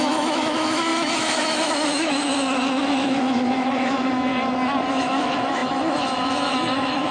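Radio-controlled model speedboat running at speed across the water: a steady high-pitched motor buzz that wavers slightly in pitch.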